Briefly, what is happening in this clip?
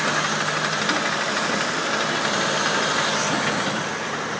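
Diesel excavators working: engines running steadily.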